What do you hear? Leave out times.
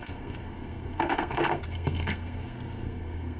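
Soft plastic handling as a trading card is slid into a clear penny sleeve and a rigid top loader.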